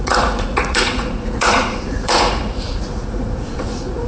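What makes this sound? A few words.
footsteps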